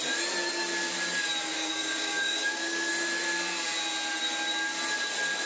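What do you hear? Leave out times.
Oreck XL5 upright vacuum cleaner, fitted with a new pattern brush roll, running steadily on a deep rug: an even motor whine over a rushing hiss, its lower hum coming and going as the load changes.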